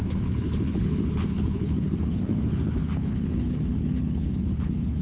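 Motorcycle engines idling: a steady low rumble, with faint ticks now and then.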